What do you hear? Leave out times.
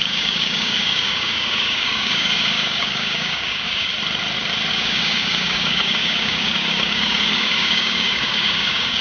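Go-kart engines running steadily at racing speed, heard from a camera mounted on a kart among other karts.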